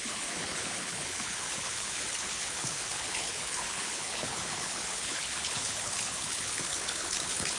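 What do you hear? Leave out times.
Meltwater dripping from the ice ceiling of a glacier cave into the water below: a steady patter of many drops, with sharper single drips standing out now and then.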